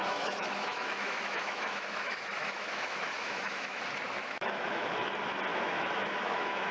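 Model trains running on an exhibition test track: a steady rolling rumble of wheels on rail mixed with hall background noise, with a faint steady whine at times.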